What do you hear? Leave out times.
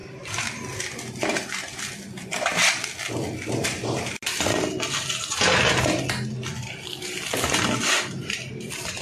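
Hands rubbing and squeezing flour and ghee together in a stainless steel bowl, with irregular rustling and scraping of fingers against the metal and occasional knocks on the bowl, as the mixture is worked into dough.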